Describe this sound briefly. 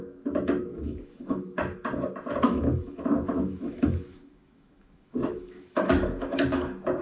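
Water-pump pliers working a radiator valve on microbore pipe: repeated metallic knocking and clanking in short runs.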